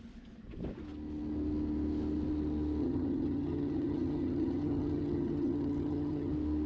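Outboard motor of a lake boat under way, picking up about half a second in and then running steadily at one pitch.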